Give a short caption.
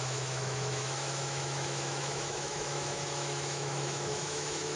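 Motorboat engine running, its note stepping up and down and dropping away at times as the throttle changes, over steady wind buffeting and rushing water.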